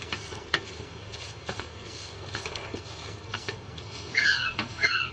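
Spatula stirring and scraping vermicelli as it roasts in ghee in a nonstick kadhai: scattered light scrapes and taps over a steady low hum. Near the end come two short high-pitched chirps, the loudest sound.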